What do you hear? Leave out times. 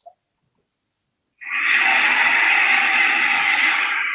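Two long Ujjayi breaths, drawn slowly through a narrowed throat.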